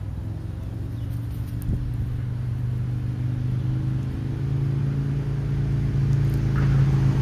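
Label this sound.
engine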